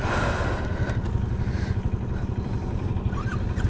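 Royal Enfield Classic 350's single-cylinder engine running with a steady, even low beat. A brief hiss of noise comes in the first second.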